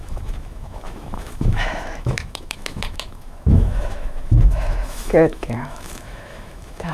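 A horse's hooves thudding onto a horse trailer's loading ramp: two heavy thumps about a second apart, the first the loudest sound, preceded by a quick run of sharp clicks.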